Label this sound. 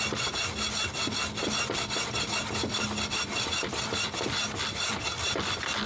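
hand saw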